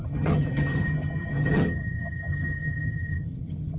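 Inside a C25 metro train car: a steady low rumble with two sharp thumps about a second apart and a steady high tone lasting a few seconds. These fit the sliding doors shutting while the train stands at a station.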